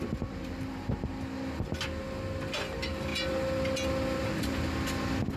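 Putzmeister concrete pump truck running steadily, while a steel scraper bar knocks and scrapes against the steel hopper and transfer tube, chipping off leftover hardened concrete during clean-out. The sharp knocks come at irregular intervals over the hum.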